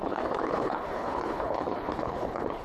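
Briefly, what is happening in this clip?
New Year fireworks salvos going off all over the city: a continuous crackle of many overlapping bangs, some louder, some fainter.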